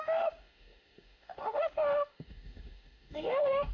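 A person's voice making three short, goose-like honking calls, spaced about a second and a half apart.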